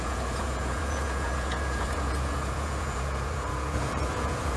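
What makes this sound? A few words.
bulldozer engine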